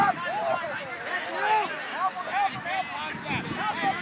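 Several people's voices talking and calling out at once, overlapping and indistinct, with no clear words.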